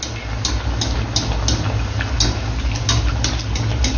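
A rice-flour vada deep-frying in hot coconut oil, the oil crackling and popping in short, irregular sharp clicks as it is spooned over the top to make the vada puff up. A steady low hum runs underneath.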